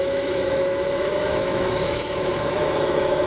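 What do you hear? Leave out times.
Bench grinder running steadily with a wire wheel, as the parts of an old Stanley Bedrock No. 608 hand plane are held against it to clean them: first the steel plane iron.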